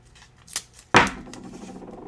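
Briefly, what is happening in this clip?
Packaging and items being handled out of sight.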